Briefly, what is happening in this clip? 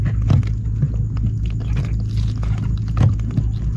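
Small clicks, crunches and scrapes from live crabs being handled and tied up with string against a wooden boat.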